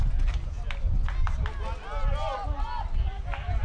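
Voices calling out across a baseball field, not close to the microphone, over a steady low rumble, with a few sharp clicks in the first half.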